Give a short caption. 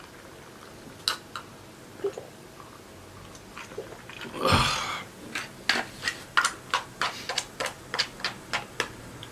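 Tabletop meal handling sounds: an iced highball glass is drunk from and set down.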